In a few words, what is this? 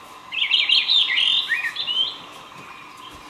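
bird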